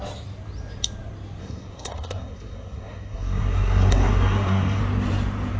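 A few sharp metallic clicks as a lead's clip and a mains plug are fitted for an electrolysis setup. Then a loud low hum with a hiss swells up about halfway through and fades again over some two seconds.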